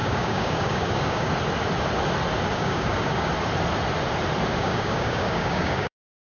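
Waterfall rushing: a steady, even noise of water pouring over rock. It starts abruptly just after the start and cuts out completely for a moment near the end.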